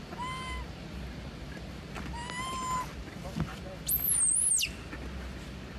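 Long-tailed macaques calling: two short, clear coos about half a second long, then a louder, very high-pitched squeal lasting under a second that drops in pitch at its end.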